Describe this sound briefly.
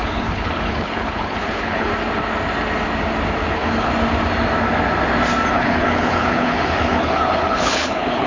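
Class 66 diesel locomotive passing slowly on its own, its two-stroke V12 engine droning steadily over wheel-on-rail noise and growing slightly louder as it draws alongside.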